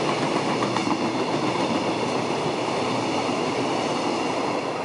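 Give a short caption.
A long container freight train hauled by an electric locomotive passing close by at speed: a steady, loud rumble and clatter of wheels on the rails.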